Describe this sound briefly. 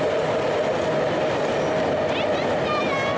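A train running steadily along the track, giving a continuous even running noise with a steady mid-pitched hum.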